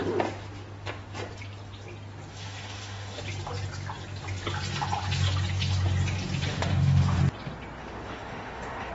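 Engine coolant pouring and dripping out of a coolant hose pulled off a BMW M20 engine's thermostat housing, with a few light clicks as the hose is worked loose. The running liquid grows louder, then cuts off suddenly about three-quarters of the way through.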